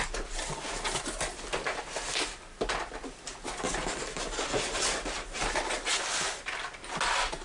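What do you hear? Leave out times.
A cardboard shipping box being opened and unpacked by hand: taped flaps pulled open and cardboard and packaging handled. Irregular crackles, scrapes and rustles.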